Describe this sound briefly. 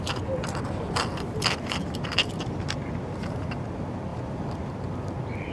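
Hands handling a jointed soft-plastic pike lure, flexing its sections and torn rubber skin.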